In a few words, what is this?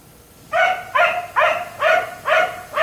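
dog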